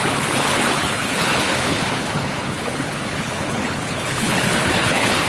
Ashbridges Bay Park, Toronto, ON, Canada - WLD 2018: Ashbridges Bay Park 1
Small beach with waves.